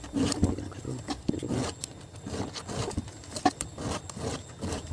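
Round file rasping across the cutter teeth of a chainsaw chain in quick, irregular strokes: the worn chain being hand-sharpened.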